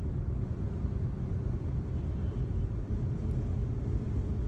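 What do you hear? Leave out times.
Steady low road and tyre rumble inside the cabin of a Fiat 500e electric car driving along at speed, picked up by a phone mounted on the dashboard.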